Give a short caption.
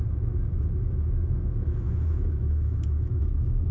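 Audi car driving at a steady pace: continuous low engine and road rumble with a steady engine tone.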